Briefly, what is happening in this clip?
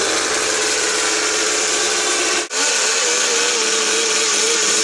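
Polaris XLT 600 snowmobile's two-stroke engine starting up and running, its pitch wavering and gliding up and down, with the engine freshly rebuilt with a new head gasket and run to burp air out of the refilled cooling system.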